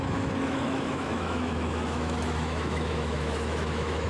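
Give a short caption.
An engine running steadily at an even speed: a low hum with a constant pitch over a wash of outdoor noise.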